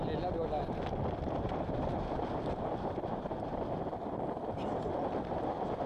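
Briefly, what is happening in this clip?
Steady wind rumble on the microphone, with muffled voices talking now and then.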